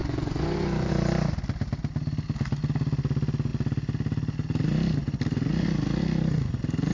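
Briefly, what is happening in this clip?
Dirt bike engine revving hard close by.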